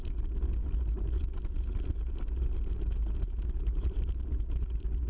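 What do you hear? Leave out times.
Mountain bike rolling fast down a rough gravel track, heard from a mounted action camera: a steady low rumble of wind buffeting the microphone and tyres on gravel, with constant small knocks and rattles from the bike over the stones.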